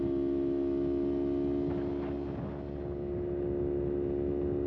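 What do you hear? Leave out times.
Motorcycle engine running steadily while riding.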